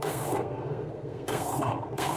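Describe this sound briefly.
Hose-fed steam generator iron giving four short hissing bursts of steam while pressing a folded fabric corner flat, over a steady low hum.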